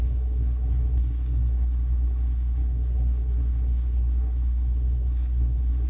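Steady electrical mains hum with a buzz of overtones on the recording, with about five faint computer-mouse clicks spread through it.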